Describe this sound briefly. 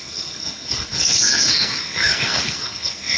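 Birds chirping faintly outdoors.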